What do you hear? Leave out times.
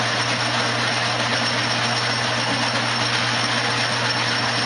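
A 1938 South Bend lathe running steadily, a boring bar taking a deep internal cut under the slowest carriage power feed: an even machine hum and hiss with no breaks.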